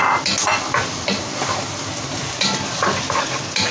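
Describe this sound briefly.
Chicken breast pieces and chopped onions sizzling in a pot while a wooden spoon stirs them, scraping the pot in a string of quick, irregular strokes.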